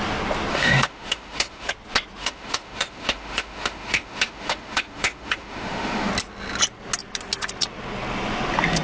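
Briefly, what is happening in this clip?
Glass jar with a metal screw lid being handled and opened by hand.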